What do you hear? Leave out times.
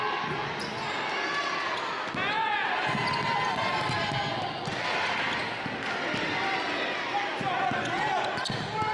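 Basketball bounced hard on a hardwood gym floor several times, with sneaker squeaks and the voices of players and spectators through the play.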